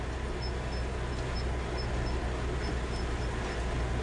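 Military truck on the move, heard from inside: a steady low engine and road rumble, with a faint high chirp that recurs irregularly.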